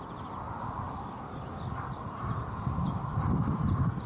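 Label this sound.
songbird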